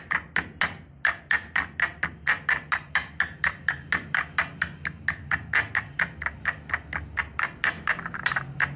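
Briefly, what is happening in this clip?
Sticks of dry chalk clicking as they are handled.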